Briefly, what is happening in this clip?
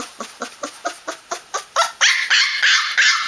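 A 20-day-old Newfoundland puppy making a noisy protest.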